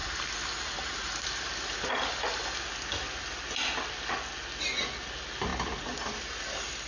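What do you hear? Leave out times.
Thin sugar syrup of water and a little sugar boiling hard in a nonstick frying pan on a gas hob: a steady bubbling hiss.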